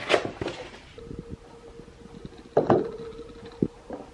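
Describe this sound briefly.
Aluminium bottles and product jars being handled and set down on a wire shelf and into cardboard trays: a steady run of irregular clinks, knocks and taps.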